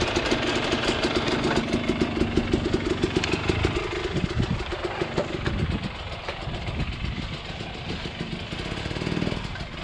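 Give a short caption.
Dirt bike engine running at idle.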